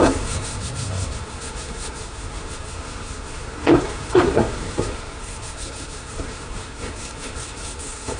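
A rag rubbing quickly back and forth over a wooden plate, wiping it down with solvent. A few louder knocks stand out, once about half a second in and twice around the middle.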